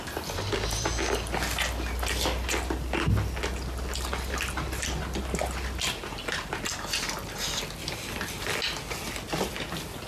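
Mouth sounds of someone eating: small bites, crunches and chewing clicks scattered throughout, with one sharper knock about three seconds in.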